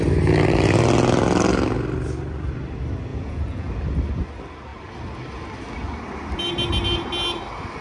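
Blackpool heritage tram going by, loudest in the first two seconds, then a short horn toot lasting about a second near the end.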